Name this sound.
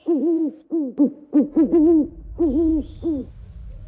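animal hoots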